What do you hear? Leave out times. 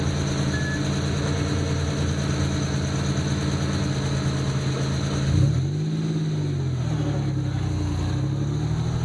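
Drivetrain of a 1989 Toyota pickup running in four-wheel drive, heard from beneath the truck at the transmission and front driveshaft.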